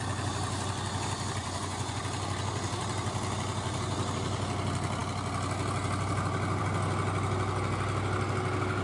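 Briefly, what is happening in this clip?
Heavy diesel trucks going by on a highway: a steady low engine drone with tyre and road noise, holding at much the same level throughout.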